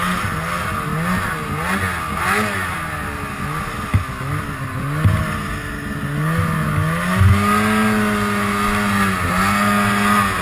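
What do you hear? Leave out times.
Polaris snowmobile engine revving up and down as the sled is worked through deep powder between trees.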